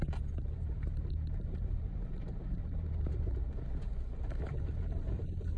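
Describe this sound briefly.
A 4x4 driving on a dirt trail: a steady low rumble of engine and tyres, with scattered knocks and rattles.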